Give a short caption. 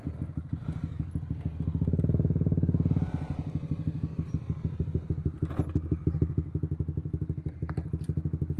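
Honda CBR150R's single-cylinder four-stroke engine running at low speed on a rough dirt track.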